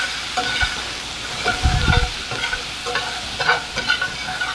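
Butter and minced garlic sizzling in a metal sauté pan while being stirred, with irregular clicks and scrapes of the utensil against the pan.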